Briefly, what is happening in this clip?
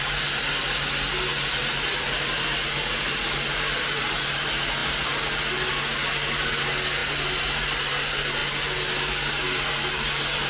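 Hair dryer blowing steadily: an even rush of air over a low motor hum.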